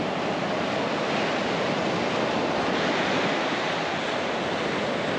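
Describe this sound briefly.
Ocean surf breaking and washing up a sandy beach: a steady rush of water.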